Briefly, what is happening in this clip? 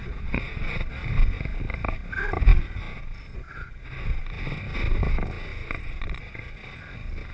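Muffled rubbing and irregular knocks from a GoPro strapped to a dog's back, jostled against fur and harness as the dog moves through snow.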